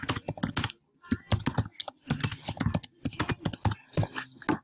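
Computer keyboard being typed on: quick, irregular runs of keystrokes with short pauses between words.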